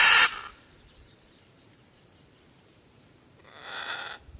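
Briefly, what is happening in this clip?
Scarlet macaws squawking, harsh and raspy: a long run of rapid squawks.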